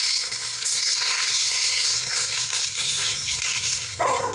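Dry fallen leaves and twigs crunching and rustling underfoot, a rough crackle with uneven steps.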